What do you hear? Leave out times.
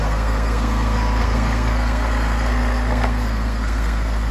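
Caterpillar D5H crawler dozer's diesel engine running steadily as the dozer drives on its tracks.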